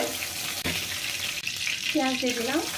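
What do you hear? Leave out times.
Hot oil sizzling steadily in a pot as chunks of eggplant, potato and jackfruit seed deep-fry, with light clinks of a metal slotted spoon and spatula working through them.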